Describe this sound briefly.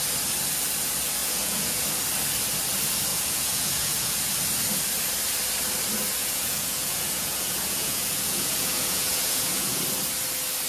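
Water spraying steadily from a rinse nozzle onto a car tire and wheel, washing off the suds of a multi-purpose cleaner.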